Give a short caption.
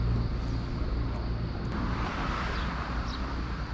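A steady low engine hum.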